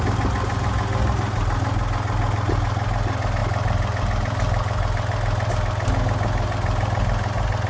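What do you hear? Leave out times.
Sailboat's inboard engine idling steadily, with an even low throb, just after a service of its filters, coolant, heat exchanger and raw-water impeller.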